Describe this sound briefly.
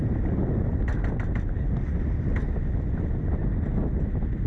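Wind buffeting the microphone and water rushing along the hull of a sailboat heeled under sail, steady and loud.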